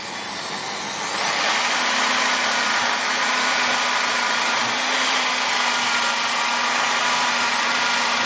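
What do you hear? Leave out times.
Cordless power tool spinning a wire brush wheel against a rusty cast-iron brake caliper carrier, scouring off rust and scale where the brake pads sit.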